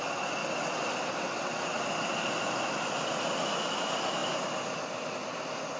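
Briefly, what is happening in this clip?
HST Class 43 power car's diesel engine running steadily at the platform.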